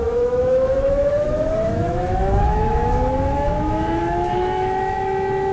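Several air raid sirens overlapping, one starting right at the outset and others following, each winding up in rising pitch and then holding a steady wail. It is a staged mix imitating a town's civil defence siren network, not a live recording.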